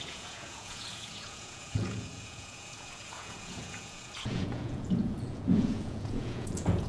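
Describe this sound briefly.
Shower-hose water spraying over a wet long-haired cat in a grooming tub.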